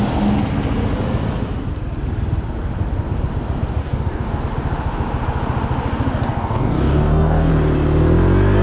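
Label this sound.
siren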